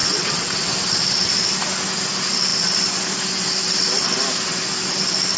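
Insects chirping: a pulsed, high-pitched chirp repeats about once a second over a steady thin whine. A louder, piercing high tone comes in about two and a half seconds in and stops abruptly nearly two seconds later.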